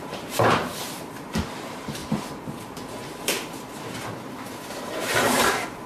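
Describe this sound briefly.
Packaging being handled: a cardboard box and a plastic-wrapped power adapter and cables rustling and knocking irregularly.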